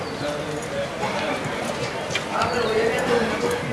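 Footsteps of a woman walking up a concrete alley, a series of short clicks, under faint background voices.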